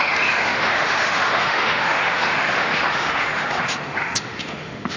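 Tennis crowd in an indoor arena applauding a won point, the clapping dying away over the last second or two.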